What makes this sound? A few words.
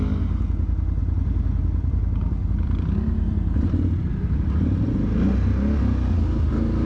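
ATV engine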